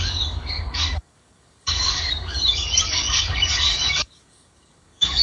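A flock of rainbow lorikeets chattering while they feed, a dense tangle of high calls. It comes in three stretches that each cut off suddenly, with silent gaps of about a second between them.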